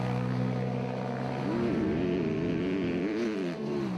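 Motorcycle engine running at a steady idle, then revved up and down repeatedly from about halfway.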